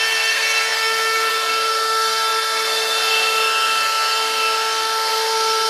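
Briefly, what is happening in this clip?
Handheld electric wood router running steadily at full speed with a high, even whine, its pointed bit cutting a deep groove into the wood as it is pushed along freehand.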